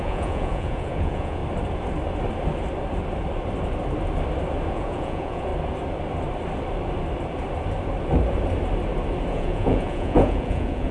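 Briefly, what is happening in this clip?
Passenger train running, heard from inside the carriage: a steady rumble of wheels on rails with a few sharp knocks.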